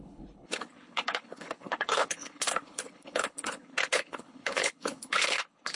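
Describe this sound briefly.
Steel C-clamps and bar clamps being loosened and pulled off a glued-up wooden speaker box, clinking and clanking against each other and the bench in quick succession.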